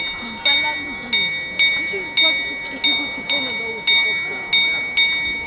Recording of an Astronomical Clock in Prague on Sunday (with obvious crowds around).
Recorded with Soundman OKM + Zoom H2n
Praha, Česko, January 2017